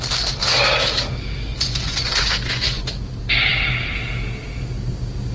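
Quick clicks, clinks and rustles from small objects being handled on a desk, then a short hiss about three and a half seconds in, over a steady low hum.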